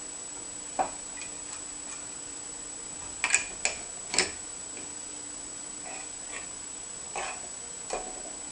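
Small clicks and taps of paintball marker parts being handled and fitted together by hand. Short, sharp clicks, spaced irregularly, with a quick cluster of three or four a little past the middle.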